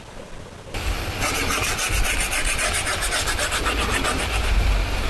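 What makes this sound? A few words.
edge slicker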